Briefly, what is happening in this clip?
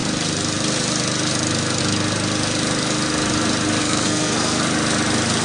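Honda HRX217 walk-behind lawn mower's single-cylinder engine running steadily under load while cutting grass.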